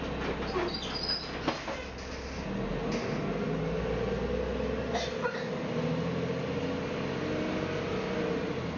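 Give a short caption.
Interior sound of a 1990 Gillig Phantom transit bus with a Cummins L-10 inline-six diesel: the engine running under way, with knocks and rattles from the body and fittings.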